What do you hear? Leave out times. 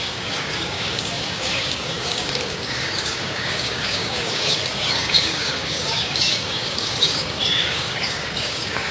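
Many birds chirping and calling at once, short quick high-pitched calls overlapping throughout over a low steady background hum.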